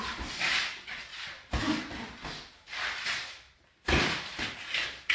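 Boxing gloves landing punches during sparring: several sharp thuds a second or two apart.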